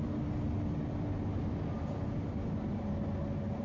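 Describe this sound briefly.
Volvo B7TL double-decker bus on the move, heard inside from the upper deck: the Volvo D7C engine's cooling fans run with a steady droning tone, its pitch shifting a few times, over the engine's low rumble and road noise.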